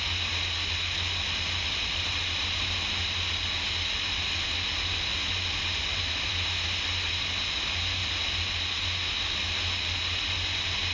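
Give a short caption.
Single-engine high-wing light airplane in flight: a steady low engine-and-propeller drone under a loud rush of wind.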